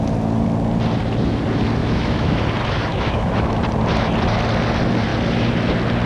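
Motorcycle engine running steadily at riding speed on a wet road, with wind noise on the microphone that thickens about half a second in and partly covers the engine.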